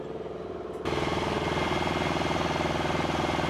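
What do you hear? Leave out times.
Flight-line machinery noise: steady engine hum and running ground equipment.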